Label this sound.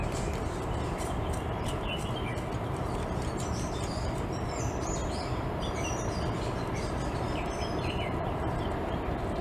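finch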